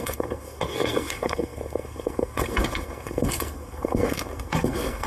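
A spoon stirring and mashing thick ogbono soup in a pot, with irregular light knocks and scrapes of the spoon against the pot.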